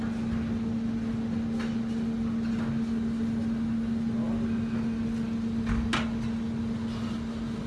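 Steady electrical hum of kitchen machinery, one constant tone over a background hiss, with a few faint clicks and one sharp click about six seconds in.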